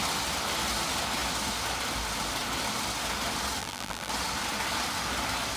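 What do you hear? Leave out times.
TOMIX N-gauge model trains running on the layout's track under automatic control: a steady, even rolling hiss with no clear beat.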